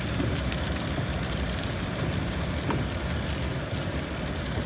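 Steady low rumble of a truck driving on a wet road, heard from inside the cab, with rain on the windshield.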